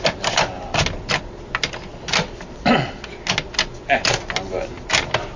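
A string of sharp plastic clicks and clacks as cassettes are handled in a Panasonic RX-FM14 boombox's tape deck: a tape lifted out and another slotted in, then the cassette door snapped shut.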